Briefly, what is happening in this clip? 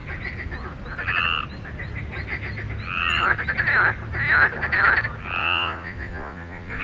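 Frogs calling.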